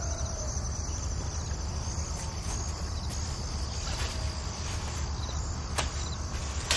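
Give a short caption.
Crickets chirping steadily in a high, fine trill, over a low rumble, with a few sharp clicks or knocks scattered through.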